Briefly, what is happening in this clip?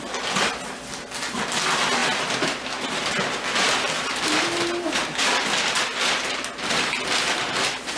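A box cutter slitting the tape on a large cardboard shipping box, with scattered knocks and scrapes of the cardboard.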